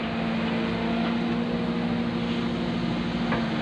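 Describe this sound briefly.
Excavator engine running steadily, heard from inside the cab.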